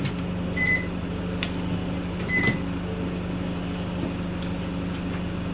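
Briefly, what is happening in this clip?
Inside a city bus cabin.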